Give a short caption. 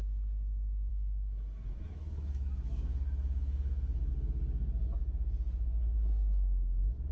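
Subaru WRX STI's turbocharged flat-four idling steadily, heard from inside the cabin.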